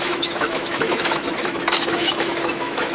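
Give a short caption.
Komatsu PC40MR-2 mini excavator's diesel engine running under hydraulic load.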